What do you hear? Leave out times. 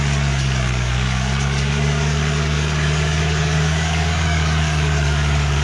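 Off-road 4x4's engine revving under load in deep mud, held at high revs with its pitch dipping and recovering several times.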